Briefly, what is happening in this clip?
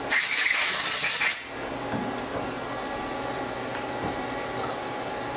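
Mazak Quick Turn 10N-ATC CNC lathe running with a steady machine hum made of several held tones.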